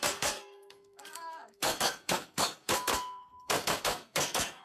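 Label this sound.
pistol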